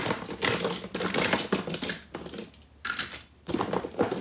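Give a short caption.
Die-cast toy monster trucks clattering against one another as hands rummage through a pile of them: dense, irregular clicks and rattles of small hard metal and plastic pieces.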